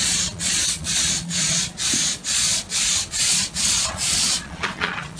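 Aerosol can of spray adhesive hissing faintly in short, even pulses, two or three a second, stopping near the end.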